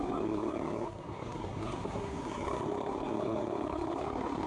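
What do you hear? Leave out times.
A vehicle engine running, its pitch rising slowly in stretches with short breaks between, as under acceleration.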